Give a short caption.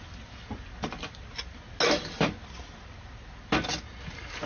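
Small metal camping gear clinking and knocking as it is handled and packed into a canvas military satchel, with cloth rustling in between.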